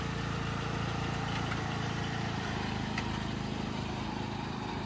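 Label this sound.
riding mower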